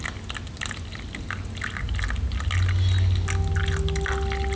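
Coffee pouring from a stainless steel pot into a paper cup, a splashing trickle that grows louder about two seconds in. A steady low tone joins in a little past the middle.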